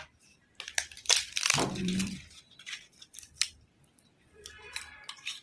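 Crisp fried papad being broken and crumbled by hand: scattered sharp cracks and crackles, the loudest and longest about one and a half seconds in.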